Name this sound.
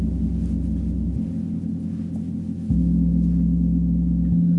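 gong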